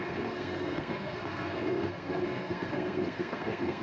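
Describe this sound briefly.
Electric hand mixer running steadily at constant speed, its twin wire beaters churning thin cake batter in a plastic bowl.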